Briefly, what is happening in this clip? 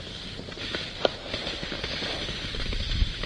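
Wind buffeting the microphone of a pole-mounted action camera, with skis sliding over snow.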